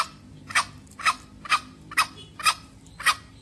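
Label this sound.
junglefowl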